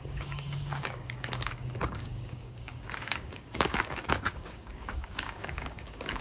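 Plastic pocket pages of a trading-card binder crinkling and rustling as they are turned by hand, in faint irregular crackles, loudest a little after three and a half seconds in.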